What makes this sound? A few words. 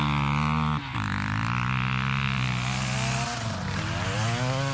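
motorcycle engine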